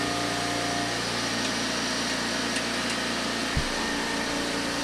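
Steady low machine hum, with a single click about three and a half seconds in.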